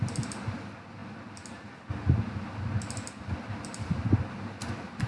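Clicks of a computer mouse and keyboard, in short clusters every second or so, with some dull low knocks between them.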